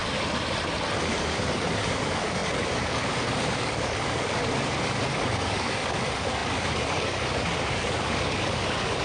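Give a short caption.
Muddy floodwater rushing fast and churning white through a rain-swollen stream channel: a steady, unbroken rushing noise.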